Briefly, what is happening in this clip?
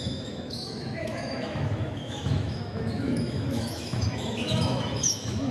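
Basketball dribbling and bouncing on a hardwood gym floor during play, with indistinct shouting from players and spectators, all echoing in a large gym.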